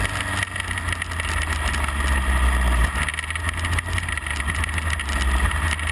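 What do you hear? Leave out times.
Midget race car engine heard onboard, its revs swinging up and down again and again, with several sharp dips and recoveries.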